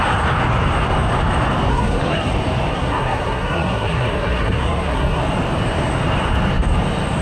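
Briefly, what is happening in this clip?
Jet engines of a taxiing Boeing 737 airliner.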